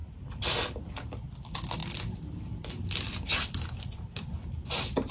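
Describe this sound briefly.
Boiled crawfish being peeled and eaten by hand: a scatter of short shell crackles and tears, with wet sucking sounds as the meat and sauce are sucked off the fingers.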